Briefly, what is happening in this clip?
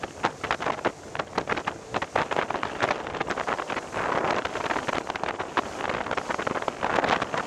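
Wind buffeting the microphone and water splashing and slapping against the bow of a small boat under way, with frequent short, sharp slaps throughout.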